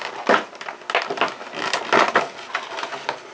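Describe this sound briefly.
Plastic and cardboard packaging of a trading-card collection box being handled.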